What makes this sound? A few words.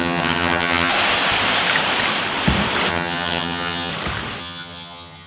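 waves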